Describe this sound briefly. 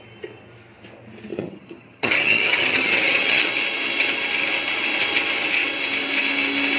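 Electric mixer grinder with a steel jar grinding coconut, garlic and ginger into a paste. A few faint clicks come first.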